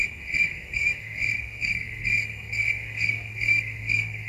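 Steady rhythmic chirping, about two chirps a second, each a soft pitched note, over a low steady hum.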